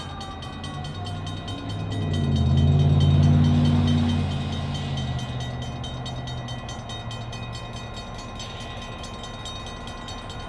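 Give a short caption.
EMD GP9 diesel-electric locomotive with its two-stroke V16 engine running as it creeps toward the crossing hauling tank cars.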